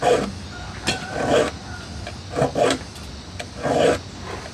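Small file rasping across the teeth of a handsaw blade, sharpening a dull wood saw: about half a dozen short strokes, roughly one a second, at an uneven pace.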